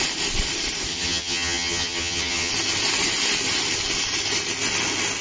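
Stick-welding arc from a Sanrex 400 MMA DC inverter welder, burning a 10-gauge electrode on a thick steel plate: a steady, loud hiss.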